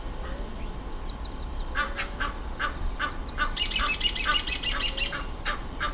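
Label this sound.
goose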